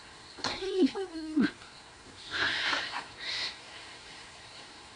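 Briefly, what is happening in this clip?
A woman's brief wordless vocal sounds.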